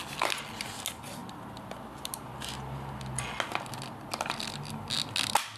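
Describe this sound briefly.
Plastic clicks and handling noise as a drone battery pack is slid onto a Parrot Bebop 2 and plugged in: a string of small sharp clicks.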